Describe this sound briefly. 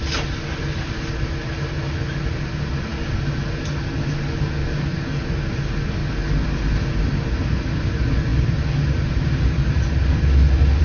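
Train cab sounds: a series of sharp clicks and knocks.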